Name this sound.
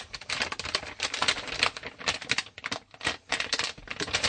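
plastic bag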